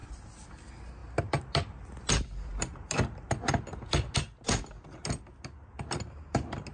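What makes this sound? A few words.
hammer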